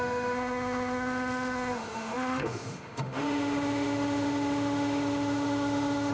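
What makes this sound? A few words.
hydraulic pump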